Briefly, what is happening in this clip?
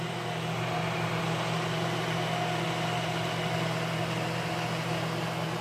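Miller Thunderbolt 225 AC arc welder switched on with no load.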